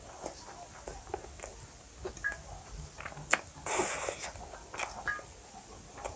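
A person chewing food with her mouth closed: quiet, scattered wet clicks and smacks, with a short breathy rush of noise a little past the middle.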